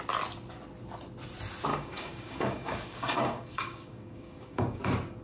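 Handling noises as a wireless mouse and its cable are taken from their packaging: scattered rustles and small plastic clicks and knocks, the sharpest knock about four and a half seconds in.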